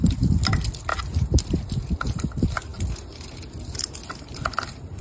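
Light, irregular clicks and taps from a flathead screwdriver and fingers turning the small brass test-cock screws on a sprinkler backflow preventer, with water dripping from an opened test cock as the device drains.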